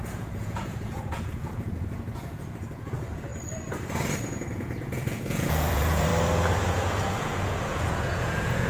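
A motor vehicle engine running steadily as a low hum, growing louder and rougher about five and a half seconds in.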